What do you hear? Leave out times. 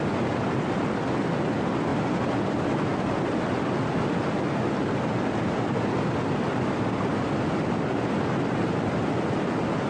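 Waterfall rushing.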